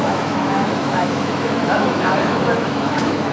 China Town
Gearge Street, men working, cars, people